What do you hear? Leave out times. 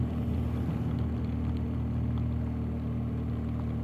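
BMW R 1250 GS Adventure's boxer-twin engine running at a steady cruise, with a rushing noise on the helmet-mounted camera.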